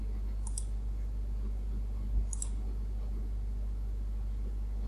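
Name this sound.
computer mouse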